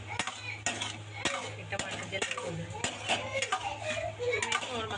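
Steel spoon scraping and clinking against an aluminium kadhai while stirring diced potatoes and tomatoes, in irregular strokes.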